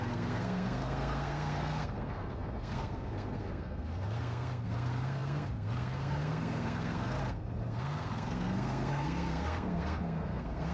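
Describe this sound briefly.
Tuff truck's engine heard from inside the cab, revving up and dropping back again and again as the throttle is worked. The truck's body and roll cage rattle and bang over bumps.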